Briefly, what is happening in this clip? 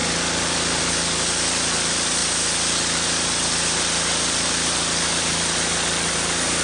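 Pressure washer engine running steadily while a four-tip water broom sprays high-pressure water onto concrete. It is a constant hiss of spray over the engine's even hum.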